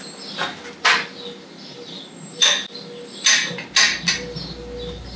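Several sharp metallic clinks of hand tools and valvetrain parts on the Ford 302 V8's cylinder heads and roller rockers, each ringing briefly, while the rockers are adjusted.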